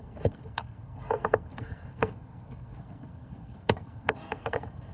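Scattered sharp clicks and knocks of a wrench and plastic engine-bay parts being handled while a bolt is taken off near the air box, some in quick clusters of three or four, the loudest about three and a half seconds in.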